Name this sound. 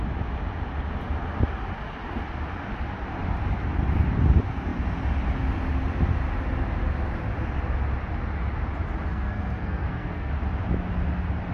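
traffic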